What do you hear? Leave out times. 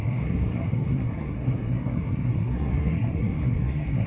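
Steady low rumble of a Tokaido Shinkansen train running at speed, heard from inside the car, with a faint steady high whine over it.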